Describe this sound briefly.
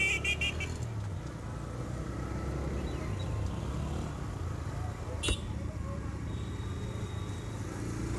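A TVS Raider 125's single-cylinder engine runs as the motorcycle rides through city traffic.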